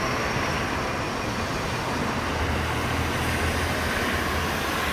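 Steady city road traffic: cars and a bus moving along the street, with a low engine rumble that swells about halfway through.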